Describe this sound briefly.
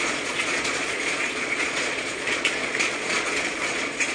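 Steady rain falling, a continuous hiss with scattered small ticks and taps.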